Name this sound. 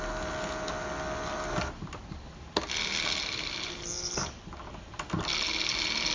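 toy motor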